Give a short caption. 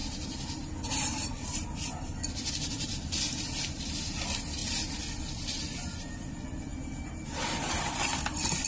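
Dry sand being handled in and around a small terracotta pot: gritty scraping and rustling as it is scooped and packed, coming in bouts with quieter gaps.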